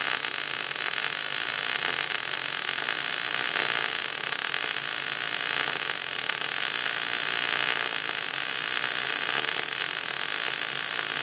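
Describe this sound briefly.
MIG welding arc burning steadily as a lap weld is run on steel plate, an even, hissing crackle.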